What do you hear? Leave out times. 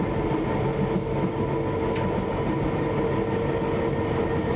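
London Underground D stock train heard from inside a carriage, accelerating to about 35 mph. A steady motor whine rises slowly in pitch over the loud running noise, with occasional clicks from the wheels over rail joints.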